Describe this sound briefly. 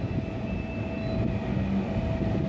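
SBB Ce 6/8 III 'Crocodile' electric locomotive running past close by.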